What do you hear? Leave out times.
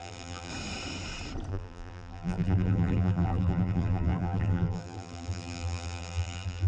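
Scuba diver breathing through a regulator underwater: a short hissing inhale.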